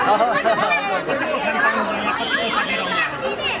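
Speech: a man talking into press microphones over the chatter of a surrounding crowd.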